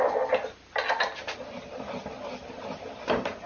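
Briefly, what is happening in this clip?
A small bandsaw running and cutting a piece of wood.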